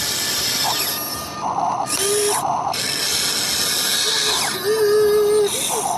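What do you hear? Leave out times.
Electric motors and gearing of a HUINA radio-controlled toy excavator running in short stop-start bursts as the arm swings and the bucket digs into sand.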